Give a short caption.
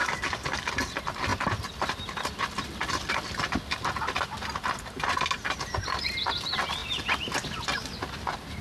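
Farmyard poultry calling amid irregular clicks and knocks.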